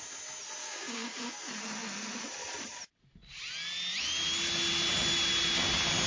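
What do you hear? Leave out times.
Cordless drill spinning a round deburring bit at top speed, routing foam core out from between fiberglass skins: a steady high whine.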